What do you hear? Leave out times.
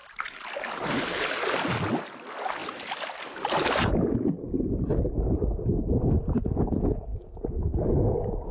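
Water splashing and sloshing from a person swimming.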